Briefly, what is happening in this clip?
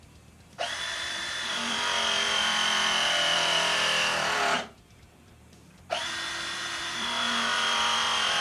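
Ridgid ProPress tool crimping copper press fittings.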